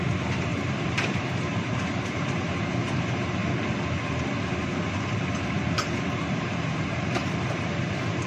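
A wok of chicken in coconut-milk sauce simmering over a lit gas stove burner: a steady rushing noise with a few sharp pops.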